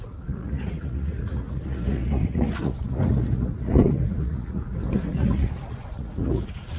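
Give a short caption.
Footsteps and rustling of someone walking through dry brush and sagebrush, in irregular surges of low crunching and brushing noise with scattered short sharp ticks of snapping twigs.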